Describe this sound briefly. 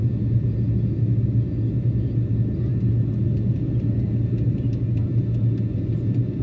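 Steady low rumble inside a jet airliner's cabin: jet engine and airflow noise during the descent toward landing.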